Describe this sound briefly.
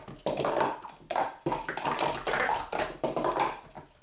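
Plastic Speed Stacks sport-stacking cups clattering rapidly as they are stacked up into pyramids and slid back down into columns.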